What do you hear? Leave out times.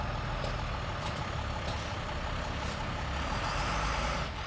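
2006 International boom chipper dump truck's diesel engine idling steadily.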